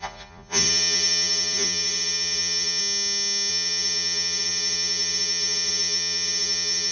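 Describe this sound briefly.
A few clicks.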